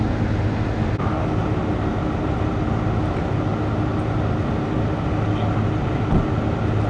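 Steady low hum of an idling fire engine, with one short knock about six and a half seconds in.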